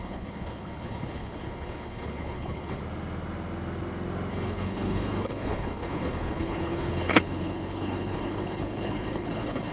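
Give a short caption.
BMW R1200RT's boxer-twin engine running as the bike rides along, its pitch rising slowly as it picks up speed.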